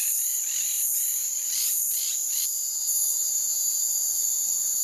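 Steady, high-pitched chorus of insects such as crickets. A second, chirping sound runs over it and stops about halfway through.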